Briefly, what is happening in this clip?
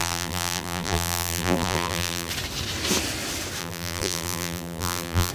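Hands sticking an adhesive camo Stealth Strip along the edge of a foam seat cushion and rubbing it down. Rustling, rubbing hiss comes in stretches, with scattered sharp clicks and taps from handling the pad.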